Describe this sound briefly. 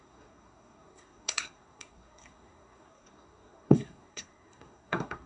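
Metal fork and spoon clinking and scraping against plates and a bowl during a meal: a scattering of sharp clinks.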